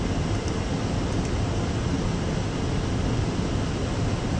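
Steady rushing flight-deck noise of an Airbus A380 in flight: air streaming past the cockpit and the air-conditioning blowing, an even hiss with no rise or fall.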